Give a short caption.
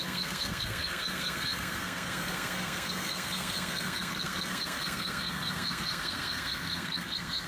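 Kubota DC-70 combine harvester's diesel engine running steadily at a distance while harvesting rice, a low even hum.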